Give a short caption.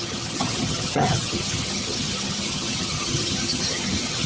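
Beef tips sizzling steadily in hot vegetable oil in a skillet.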